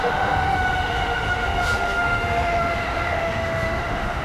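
Smooth hissing "shaa" running noise of a Tōkaidō Line electric train on freshly ground rail, heard inside an unpowered trailer car, over a low rumble. Faint whine of the neighbouring motor car's inverter runs under it as several tones slowly falling in pitch.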